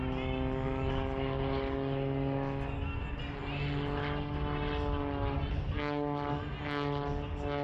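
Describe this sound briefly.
Edge 540 aerobatic plane's six-cylinder Lycoming engine and propeller at full power in a display pass. The pitch holds fairly steady.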